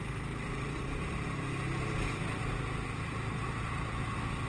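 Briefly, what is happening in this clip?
TVS Apache RTR 180 motorcycle's single-cylinder four-stroke engine running steadily at road speed, heard from the moving bike with wind rushing over the camera microphone.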